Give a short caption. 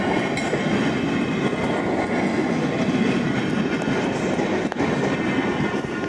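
EMD GT22 two-stroke diesel-electric locomotive passing close by.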